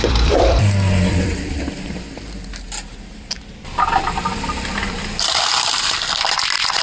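Car tyre rolling over a tray of disposable plastic lighters and crushing them, with sharp cracks over a low rumble, the loudest crack just before half a second in. From about five and a half seconds in, dense crackling as the tyre presses onto a clear plastic egg carton.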